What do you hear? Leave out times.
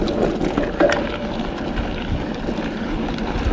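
Specialized Rockhopper hardtail mountain bike ridden over loose gravel and stones: tyres rolling on the stony ground, with frequent knocks and rattles from the bike over the rough surface.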